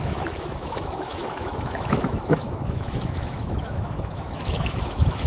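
Wind buffeting the microphone over water lapping against the hull of a small sailing canoe, with a few small knocks about two seconds in and near the end.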